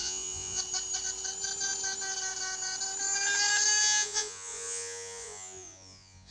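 Small handheld power tool, used for cleaning a fossil, running with a steady whine while its tip chatters against the stone in rapid clicks. About five seconds in it is switched off and the whine falls in pitch and dies away.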